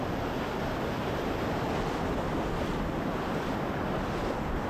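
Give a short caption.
Surf on a sandy ocean beach, a steady rush of breaking waves with wind buffeting the microphone.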